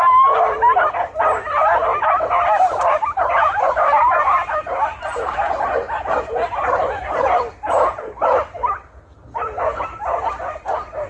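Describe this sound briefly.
A pack of Basset Fauve de Bretagne hounds baying almost without pause as they work through bramble cover, several voices overlapping.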